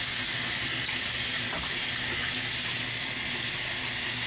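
Hot water running steadily from a tap, an even rush that holds at one level, as a face is wetted before lathering for a shave.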